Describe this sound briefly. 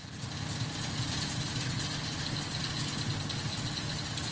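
Portable sawmill's engine idling steadily.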